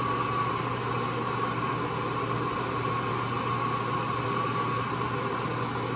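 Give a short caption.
MAP gas hand torch burning with a steady hiss as it heats a shrink-fit tool holder to expand it and release the endmill, over a steady low machine hum.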